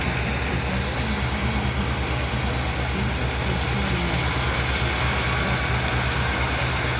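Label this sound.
truck engine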